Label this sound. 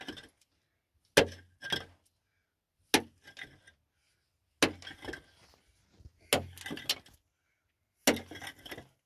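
impacts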